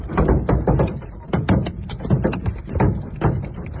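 Hailstones clattering on a car's windshield and roof, heard from inside the car: a dense, irregular patter of sharp impacts over a low rumble.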